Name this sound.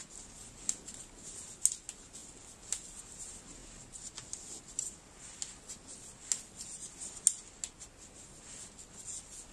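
knitting needles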